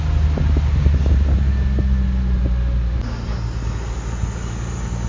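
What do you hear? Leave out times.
A bus engine runs steadily with a low drone.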